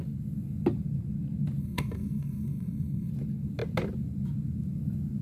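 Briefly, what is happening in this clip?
Scattered plastic clicks and knocks as the Bissell Powerforce Compact's dust bin is unlatched and handled for emptying, over a steady low hum.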